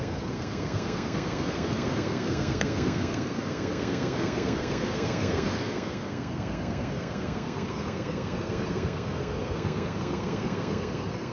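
Fast-flowing river rushing steadily over rapids.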